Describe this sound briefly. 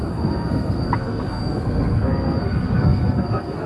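Large electric-powered scale model tandem-rotor helicopter (1/7 scale CH-113 Labrador / CH-46 Sea Knight, Kontronik Pyro 850 motor) in flight: the chop of its two rotors over a steady high whine from the motor drive.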